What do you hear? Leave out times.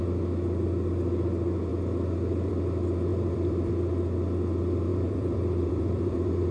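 A steady, unchanging low mechanical drone with several held tones above it.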